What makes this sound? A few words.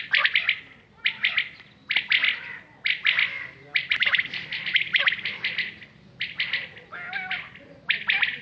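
quail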